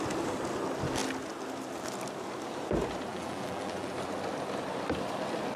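G-scale model freight train with diesel locomotives rolling along outdoor track: a steady low rumble of wheels and motors, broken by four sharp clicks.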